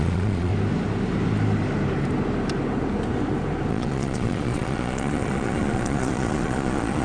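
Engine idling steadily: a low, even hum with a few faint high ticks over it.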